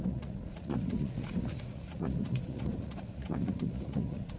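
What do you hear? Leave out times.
Inside a car in the rain: a low rumble from the car under many sharp ticks and taps, the sound of raindrops hitting the windshield and roof.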